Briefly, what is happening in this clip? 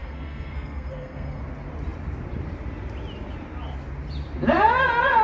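Outdoor ambience with a low rumble.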